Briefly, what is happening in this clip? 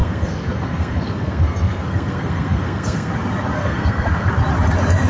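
Low, steady outdoor background rumble that rises and falls unevenly.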